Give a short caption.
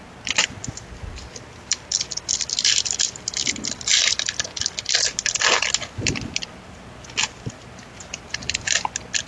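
Wrappers of baseball card packs being torn open and crinkled by hand, in about four bouts of crackling with short quiet pauses between.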